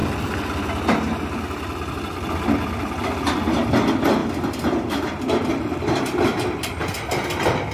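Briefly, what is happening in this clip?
Diesel tractor engine running steadily while its tipping trailer dumps earth.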